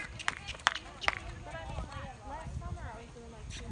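Horses walking on arena sand: soft, low hoof thuds, with a few sharp clicks in the first second and a half.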